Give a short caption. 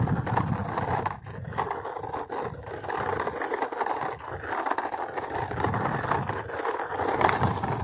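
A person making a continuous vehicle engine noise with the mouth, a steady drone for a pushed toy truck, breaking off briefly a few times.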